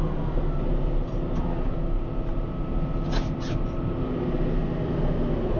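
Kubota M5-91 tractor's diesel engine running steadily while pushing snow, with two brief sharp ticks about three seconds in.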